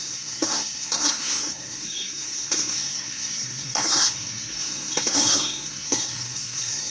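Grated carrot and prawn stir-fry sizzling in a metal pot while a spatula stirs and scrapes through it, a scraping stroke every second or so over a steady sizzle.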